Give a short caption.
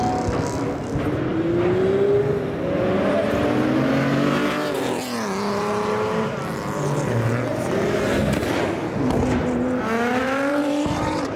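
Sports car engines revving again and again.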